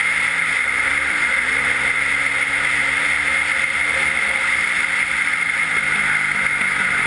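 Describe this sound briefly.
Yamaha WR450F single-cylinder four-stroke enduro engine with an Akrapovič exhaust, heard from a camera on the bike, running under way with revs rising and falling.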